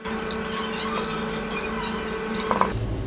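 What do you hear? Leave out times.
Close-up chewing of a mouthful of chicken biryani, with small wet mouth clicks.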